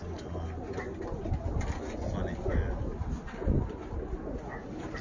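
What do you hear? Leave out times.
Birmingham roller pigeons cooing, low repeated coos, with a few knocks.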